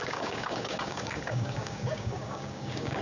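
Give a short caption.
Audience applause of many scattered hand claps, thinning out and fading away.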